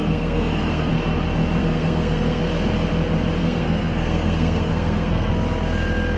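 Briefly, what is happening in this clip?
Trolleybus running, its electric traction equipment giving several thin whining tones that slowly drift in pitch over a steady low hum.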